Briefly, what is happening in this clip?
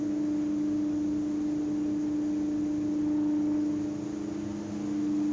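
Biomass gasifier plant machinery running.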